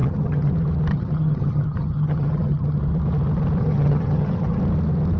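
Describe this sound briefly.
KTM 390 Adventure's single-cylinder engine running steadily on the move.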